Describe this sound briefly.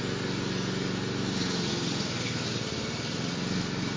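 An engine idling steadily.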